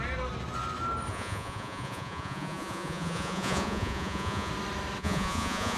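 Front-loader garbage truck's diesel engine running as it manoeuvres close up, with a short hiss of air about three and a half seconds in.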